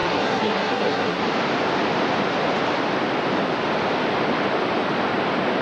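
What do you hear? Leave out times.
Whitewater rapids rushing steadily: a continuous, even hiss of churning water.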